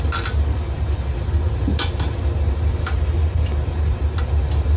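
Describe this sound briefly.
Hands pressing a fish into cornmeal breading in a stainless steel pot, with scattered light clicks and taps against the pot over a steady low hum.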